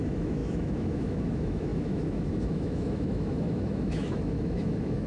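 Steady, deep cabin noise of a jet airliner descending on approach, engine and airflow noise heard from inside the cabin over the wing.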